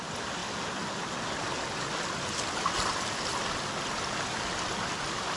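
Stream rushing over rocks in a steady flow of white water, with a single knock about three seconds in.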